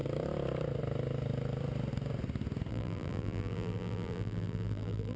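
Dirt bike engine running at low revs close to the helmet camera, its pitch rising and falling a little a couple of times.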